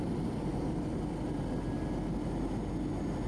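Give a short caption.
Jet airliner cabin noise: a steady rumble of engines and airflow heard inside the cabin during the descent to landing.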